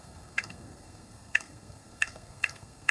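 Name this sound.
tablet tapping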